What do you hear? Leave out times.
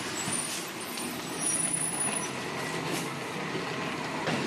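Side-loading garbage truck running.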